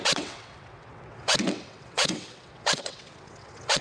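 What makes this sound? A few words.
airsoft rifle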